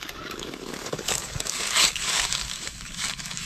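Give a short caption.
Dry fallen leaves and grass crackling and crunching under gloved hands rummaging through the leaf litter.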